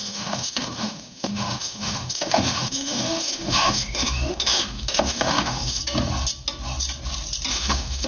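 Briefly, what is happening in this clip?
Fideo noodles sizzling as they fry in oil in an aluminium pot, stirred with a metal spoon that scrapes and clicks against the pot again and again. The noodles are being toasted until they change colour, before the chile purée goes in.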